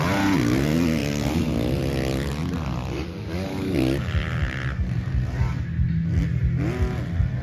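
Motocross bike engines revving hard on a dirt track, their pitch climbing and dropping again and again as the throttle is opened and shut.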